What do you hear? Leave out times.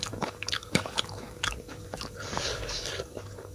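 Close-miked eating of Maggi instant noodles with bites into a raw green chilli: a steady run of sharp crunches and chewing clicks. A faint steady hum lies underneath.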